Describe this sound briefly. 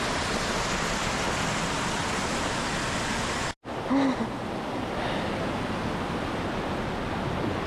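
Steady rush of a mountain stream's waterfall falling through the canyon.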